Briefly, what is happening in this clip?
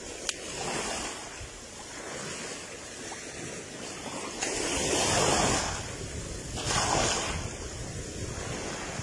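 Choppy sea waves washing in against the shore, rising and falling in several surges.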